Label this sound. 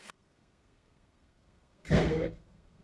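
tyre explosion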